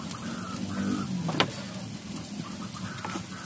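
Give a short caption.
A hen clucking softly several times, over a faint steady sizzle of onions and green chillies frying in oil in a karahi.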